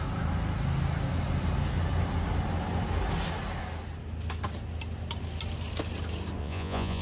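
Street ambience: a low traffic rumble that swells and then fades about four seconds in, followed by scattered light clicks and knocks.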